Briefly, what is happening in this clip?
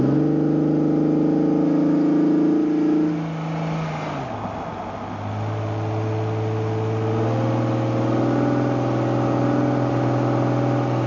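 Opel Omega 3.2-litre 24-valve V6 engine and Jetex aftermarket exhaust under way, a steady engine note whose pitch steps down and up several times as the revs change.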